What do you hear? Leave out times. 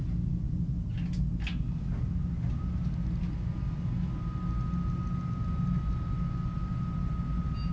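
Steady low hum of a desktop PC starting up.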